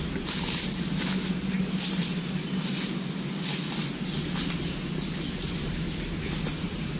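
Forest ambience: short irregular rustles and crackles, such as leaf litter or undergrowth give underfoot, with a few faint high bird chirps over a steady low hum.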